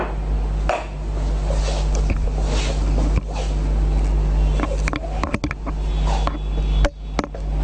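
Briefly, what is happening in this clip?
Ceramic cups and a stainless steel milk pitcher clinking and knocking on a countertop, a few scattered strikes.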